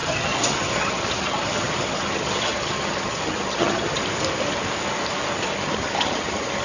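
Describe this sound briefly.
Steady rain falling on brick paving and garden foliage, an even hiss with scattered sharper drops and drips.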